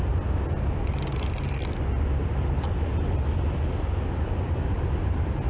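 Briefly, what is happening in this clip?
Spinning reel being cranked while a hooked fish is brought in, over the steady rush of river water and a low rumble.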